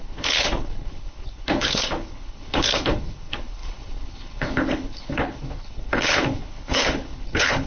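Hand torque wrench starting thread-tapping set screws into a van's sunroof frame: a short ratcheting stroke about once a second, seven or so in all, as each screw is turned in.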